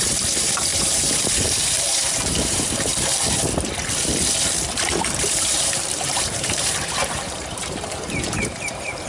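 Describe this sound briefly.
Water trickling and splashing steadily.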